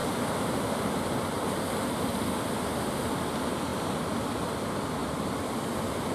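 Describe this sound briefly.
Ocean surf breaking and washing on the shore, a steady rushing noise.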